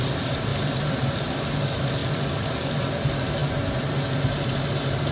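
Julienned carrots frying in hot vegetable fat in a coated pot: a steady sizzle, with the kitchen extractor hood running underneath as a low hum.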